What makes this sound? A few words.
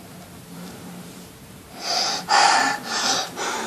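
breathing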